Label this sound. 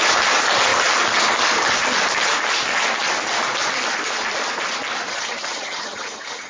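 applause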